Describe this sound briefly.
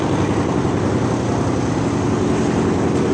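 A machine running steadily: an even, unchanging low drone with no breaks or changes in pitch.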